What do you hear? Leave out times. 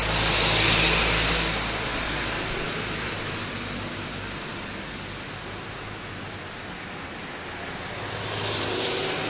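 City road traffic heard from the roadside: a steady wash of engine and tyre noise.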